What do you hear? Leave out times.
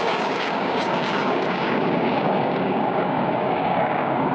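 Avro Vulcan XH558's four Rolls-Royce Olympus turbojets running loud as the delta-wing bomber passes and climbs away.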